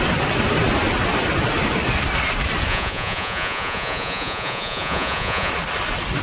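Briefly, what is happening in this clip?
Wren 54 model jet turbine running under power on a ground engine run: a loud, steady rushing roar with a high whine.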